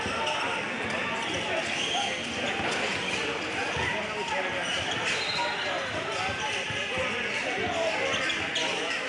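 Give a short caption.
A basketball being dribbled and bounced on a hardwood gym floor during a game, against the steady chatter of players and spectators in the gym.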